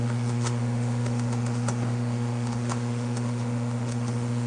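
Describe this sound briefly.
Computer keyboard typing.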